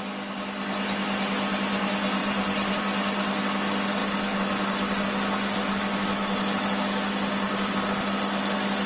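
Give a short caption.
Metal lathe running steadily while the cutting tool takes a turning pass along an aluminium bar: a constant machine hum with a faint high steady tone.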